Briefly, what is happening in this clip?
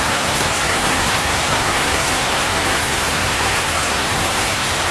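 Steady rain: an even hiss with scattered small ticks of individual drops.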